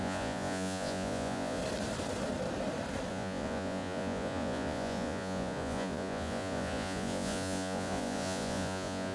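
Diesel engine of a JCB backhoe loader running steadily while it works the backhoe arm and bucket, digging and swinging, with faint hissy streaks now and then.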